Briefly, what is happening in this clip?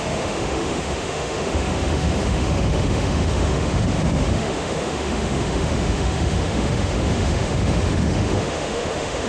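Waterfall in flood after weeks of heavy rain, crashing into a churning pool: a loud, steady rush of water with slow, surging low rumbles.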